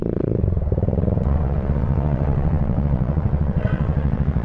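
Yamaha TMAX 560 maxi-scooter's parallel-twin engine running with a steady low throb while riding at low speed.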